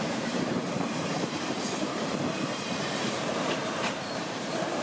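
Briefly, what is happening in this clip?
Freight train of autorack cars rolling past.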